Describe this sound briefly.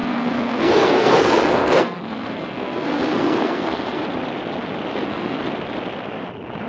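Wind buffeting the microphone of a camera mounted on a moving motorcycle, over the motorcycle's engine note, which rises and falls with the throttle.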